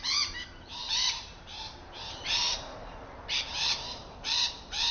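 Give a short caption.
Rainbow lorikeets screeching: short, harsh, high calls repeated in quick clusters, with brief pauses between them.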